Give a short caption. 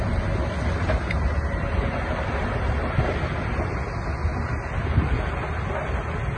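Diesel engine of heavy earthmoving machinery running steadily under wind buffeting the microphone, with a few short knocks on top.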